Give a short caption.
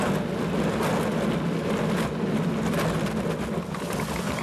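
Toyota Land Cruiser driving over a rough gravel track, heard from inside the vehicle: a steady drone of engine and tyres with constant crunching and rattling knocks from stones.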